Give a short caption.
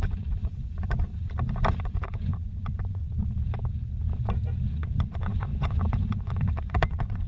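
Vehicle driving over a rough dirt trail, heard from inside the cabin: a steady low rumble with frequent short knocks and rattles as it goes over bumps.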